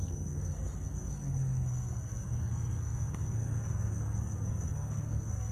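Steady low vehicle rumble picked up by a dashcam's microphone inside a car, with a faint steady high-pitched whine over it.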